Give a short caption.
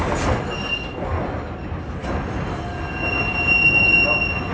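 1928 Canadian Car & Foundry streetcar running on steel rails.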